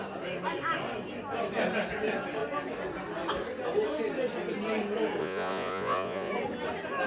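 Overlapping chatter and excited exclamations of several people reacting to a magic trick, over the hum of talk in a large room.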